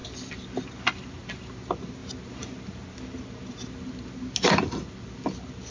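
Scattered light clicks and taps of small air engine parts being fitted by hand into the engine's hub, with one louder knock a little under four and a half seconds in.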